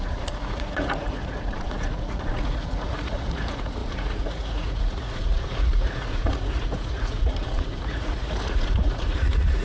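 Hardtail mountain bike rolling over a dirt trail: tyre noise and rattling from the bike over rough ground, with a sharp click about half a second in. Wind buffets the microphone, with low thumps in the second half.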